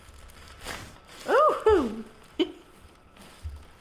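Chiropractic neck adjustment: a couple of quick cracks from the neck joints amid rustling of clothing on the table. Halfway through comes a woman's wordless vocal exclamation that rises and falls in pitch.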